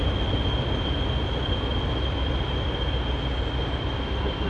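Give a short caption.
Diesel locomotive running and pulling away, its low engine rumble and wheel noise slowly fading. A steady high-pitched squeal of wheel flanges on the curving track carries on over it.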